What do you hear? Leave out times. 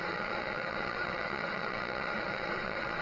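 Clothes dryer running.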